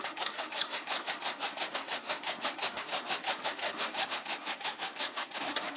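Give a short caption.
Miniature chaff cutter driven by a small motor through a rubber-band belt, its blade wheel chopping fresh grass fed by hand into short pieces. It makes a rapid, even chopping rhythm over the running motor.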